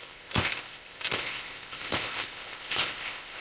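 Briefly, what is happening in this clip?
Knife blade chopping at the base of a thin woody stem.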